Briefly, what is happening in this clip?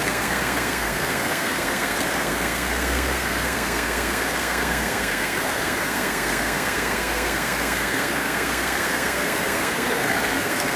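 Heavy rain pouring down in a steady, dense hiss, with a low rumble coming and going underneath.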